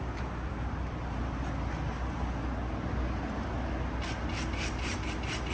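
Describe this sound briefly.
Steady workshop background noise while parts and tools are handled in a truck's engine bay.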